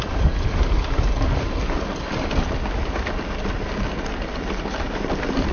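Mountain bike riding down a dirt trail: wind buffeting the microphone over a steady rumble of tyres on the ground, with scattered small clicks and rattles.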